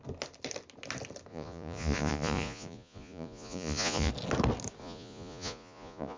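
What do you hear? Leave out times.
Cardboard and plastic packaging being handled and pulled apart, with tape being torn free.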